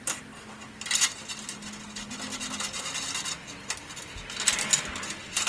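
Scattered small metallic clicks and scrapes as a thin aluminum cooling-panel piece is set in place and its clips and bolts are handled.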